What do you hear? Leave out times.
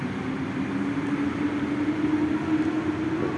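MP14 automatic metro train departing.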